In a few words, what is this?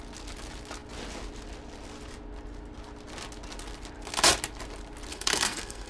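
plastic bag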